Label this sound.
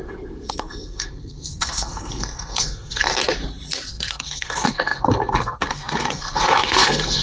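paper packaging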